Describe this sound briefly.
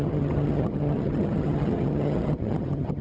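Loud, steady wind buffeting on a moving action camera's microphone, a dense low rumble from travelling at speed.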